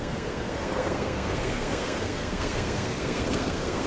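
Steady wash of surf against a rock jetty, with wind blowing on the microphone.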